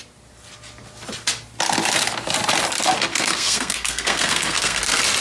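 Plastic bag crinkling as it is handled. After a few faint clicks, a dense crackling starts about one and a half seconds in and keeps going.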